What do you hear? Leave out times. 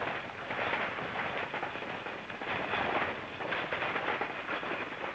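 Horse-drawn stagecoach on the move: a dense clatter of hooves and rattling wheels and harness, surging irregularly.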